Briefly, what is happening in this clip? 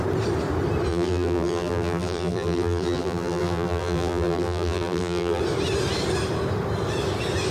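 Outdoor ambience: a steady low drone with birds chirping on and off.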